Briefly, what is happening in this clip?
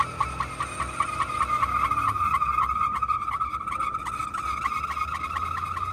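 Ford F-150's front tires spinning on a steel sheet in a burnout.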